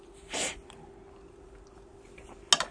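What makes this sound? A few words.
breath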